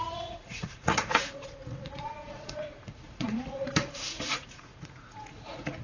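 Scored card-stock journaling cards being folded and creased by hand and with a bone folder, giving short paper rustles and a few sharp taps.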